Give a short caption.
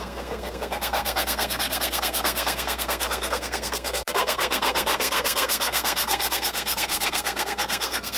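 Sandpaper on a hand-held sanding block scrubbed rapidly back and forth over scuffed, lotioned boot leather, smoothing it before it is re-dyed.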